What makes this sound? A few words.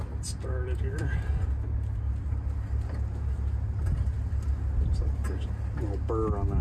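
wrench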